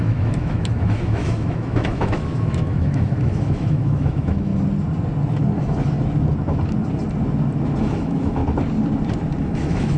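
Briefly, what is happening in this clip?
Tram running along the track, heard from inside the cab: a strong low motor hum with the wheels clicking over rail joints.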